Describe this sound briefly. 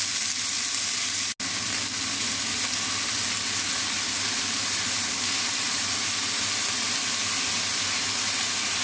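Sliced peppers sizzling as they fry in oil in a frying pan: a steady hiss over a low, steady hum, broken off for an instant a few times.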